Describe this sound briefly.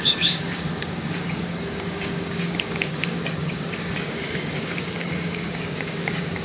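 Cat lapping liquid from a plastic cup: faint, quick little tongue clicks.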